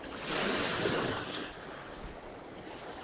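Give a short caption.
Small waves washing up on a sandy beach.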